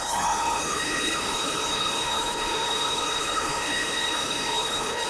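Shark IonFlex cordless stick vacuum switching on: its motor whine rises over about a second, then settles into a steady high whine as the vacuum runs over carpet.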